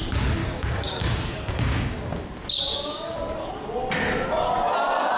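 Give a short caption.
A basketball being dribbled on an indoor hardwood court, with sharp bounces and short high sneaker squeaks. Spectators shout and cheer in three loud bursts as points are scored.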